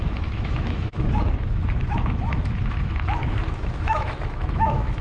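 Wind buffeting the microphone over bicycle tyres rolling on gravel, a steady low rumble, with a few faint short dog barks. A loud air horn blast starts right at the end.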